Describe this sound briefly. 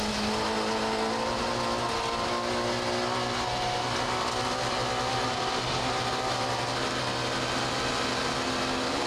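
Fiat 131 rally car's engine heard from inside the cockpit, running hard at stage speed.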